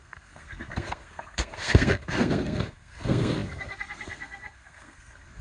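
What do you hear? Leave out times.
Holstein heifers pulling at and eating hay in a wooden feeder: rustling hay, snuffling and scattered knocks.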